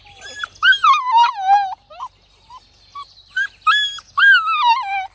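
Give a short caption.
Young puppies whining and yelping in high, wavering, sliding cries during rough play, in two bouts.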